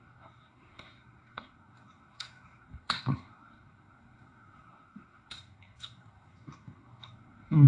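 A person chewing a mouthful of birria taco meat with the mouth closed: soft, wet mouth clicks and smacks come at irregular intervals, the loudest about three seconds in.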